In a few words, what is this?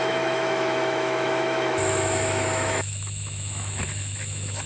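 leaf blower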